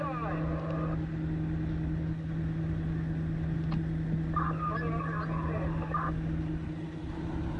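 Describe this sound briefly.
Parked fire apparatus diesel engine idling with a steady low drone, while stretches of indistinct radio voices come and go over it.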